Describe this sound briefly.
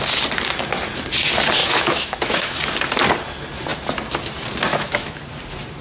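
A paper letter rustling and crinkling as it is handled and unfolded.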